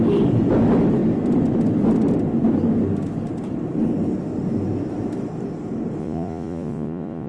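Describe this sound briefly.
Kintetsu electric train heard from inside its leading car, running through an underground tunnel.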